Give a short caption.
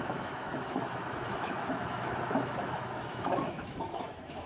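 Komatsu D475A crawler bulldozer's diesel engine running.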